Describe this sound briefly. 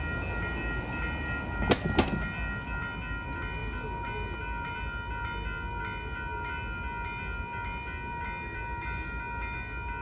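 Level-crossing warning bell ringing steadily while a diesel locomotive approaches.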